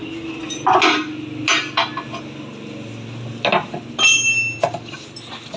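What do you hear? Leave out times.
Irregular metallic clinks and knocks of hand tools on metal, as a hydraulic hose is taken off the vibrator of a Bomag BW 100 AD roller. A faint steady hum runs underneath.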